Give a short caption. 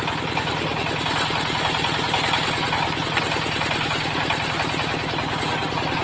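Belt-driven circular saw bench powered by a stationary single-cylinder diesel engine running steadily.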